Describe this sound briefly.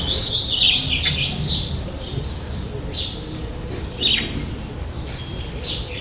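Outdoor wildlife sounds: many short, repeated bird chirps over a steady high-pitched insect buzz.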